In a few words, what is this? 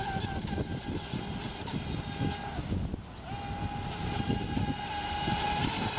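RC boat motor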